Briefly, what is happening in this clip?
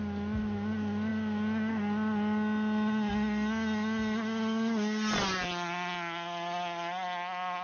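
Racing motorcycle engine held at high revs, its pitch nearly steady.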